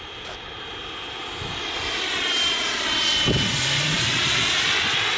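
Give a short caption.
JetCat P20SX miniature kerosene turbine in a small foam RC jet flying past.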